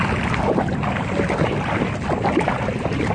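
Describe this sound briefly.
Water sloshing and splashing in irregular small bursts, as from wading through shallow, grassy floodwater.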